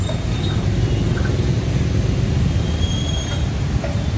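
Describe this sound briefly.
Steady low rumble of passing vehicles.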